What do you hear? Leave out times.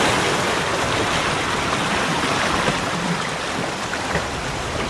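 Small waves lapping on the lagoon with wind on the microphone.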